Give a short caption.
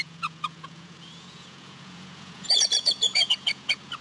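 Bald eagle giving repeated chattering calls.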